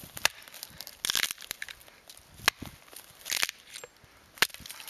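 Bahco axe chopping into the side of a resinous pine stump, knocking wood chips loose: three sharp strikes about two seconds apart.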